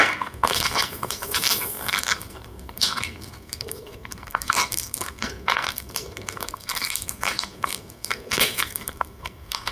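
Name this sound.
candy wrapper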